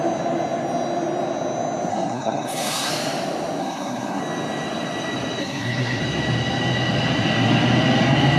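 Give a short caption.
Bombardier Toronto Rocket subway train pulling out of the station.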